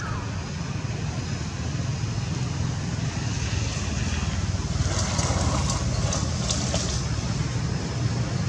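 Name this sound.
ambient noise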